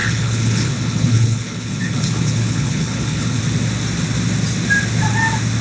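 Steady background noise: a continuous low hum with an even hiss underneath, and a few faint short high tones.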